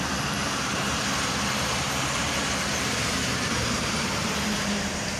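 Heavy diesel earthmoving machinery running steadily, a continuous low engine drone.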